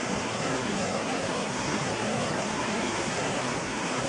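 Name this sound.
river rapids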